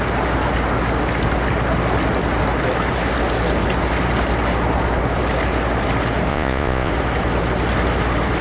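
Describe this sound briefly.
Motorboat under way.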